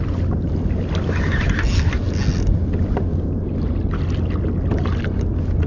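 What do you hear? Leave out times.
Large spinning reel being cranked under load against a big fish, with water slapping and splashing against a plastic kayak hull.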